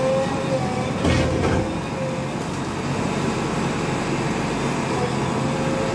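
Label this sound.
backhoe loader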